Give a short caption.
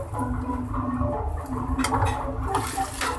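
Gram-flour fritters deep-frying in hot oil in a wok, the oil crackling and sizzling with many quick ticks, while a metal slotted spatula scrapes and clinks against the pan as the browned fritters are scooped out.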